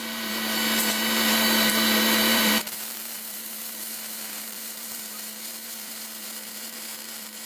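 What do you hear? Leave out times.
MIG welder arc running on a steel bracket in separate bursts.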